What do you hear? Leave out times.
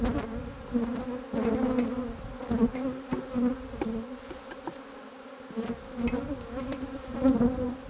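Many honey bees buzzing around opened hives in a steady hum.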